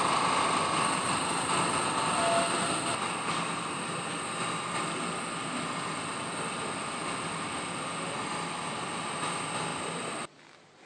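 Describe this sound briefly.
Machine running with a steady, dense mechanical noise and a high whine.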